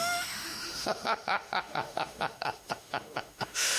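A man laughing. It starts with a high squeaky rising sound, breaks into a run of about a dozen short, even 'ha' pulses, about five a second, and ends in a breathy exhale.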